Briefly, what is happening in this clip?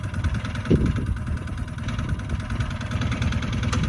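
Kubota RT155 walking tractor's single-cylinder diesel engine running steadily while it plows.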